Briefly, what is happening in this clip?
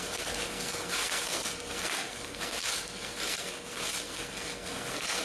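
Bubble wrap and plastic packaging crinkling and crackling in irregular bursts as a small watch is unwrapped by hand.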